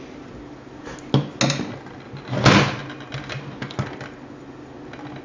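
An aerosol can of smoke-detector test spray being handled, with a few light clicks and one sharp knock about two and a half seconds in, then a short hiss of spray into the smoke detector's vents right at the end.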